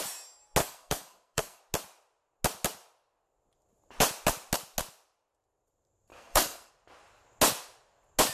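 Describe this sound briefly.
Pistol shots fired in fast strings of two to six, with short pauses between the strings.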